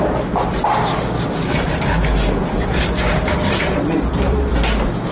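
A knife cutting up raw chicken in a plastic bowl, with hands handling the wet pieces: a run of irregular short cutting and rubbing sounds.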